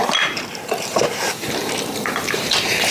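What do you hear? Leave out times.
Metal spoons and chopsticks clinking against ceramic bowls and a stew pot, with chewing and slurping of tuna kimchi stew: the close, repeated clicks and wet mouth sounds of a meal being eaten.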